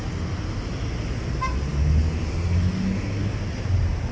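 Road traffic: cars driving past in a city street, with one vehicle's engine rumbling louder as it goes by about two seconds in.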